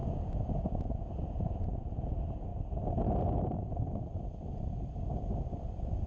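Wind rushing and buffeting over the microphone of a camera carried in paragliding flight, a steady low rumble that swells briefly about halfway through.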